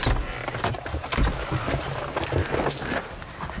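Irregular knocks, thumps and clicks from handling in and around a car, about five or six of them, the loudest about one and a half seconds in.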